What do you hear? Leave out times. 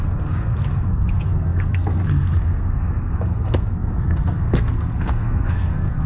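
A steady low rumble with many light, scattered clinks and clicks.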